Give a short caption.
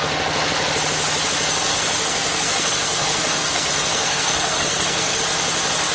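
Band sawmill running steadily, its blade sawing lengthwise through a teak slab as the slab is fed through.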